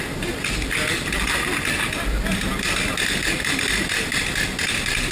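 Paintball markers firing in the distance: sharp pops in quick, irregular strings, coming thickest in the second half.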